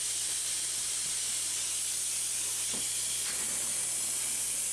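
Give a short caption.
Spray foam gun hissing steadily as it sprays foam insulation into a wall cavity behind netting, with a few faint ticks along the way.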